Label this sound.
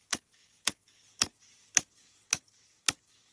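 sledgehammer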